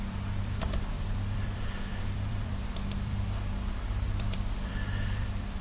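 A handful of sharp clicks from a computer keyboard and mouse, some in quick pairs, over a low steady electrical hum.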